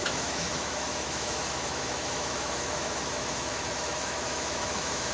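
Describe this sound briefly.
Diesel engines and hydraulics of a Komatsu and a JCB excavator working in deep mud, a steady running noise with a faint steady whine.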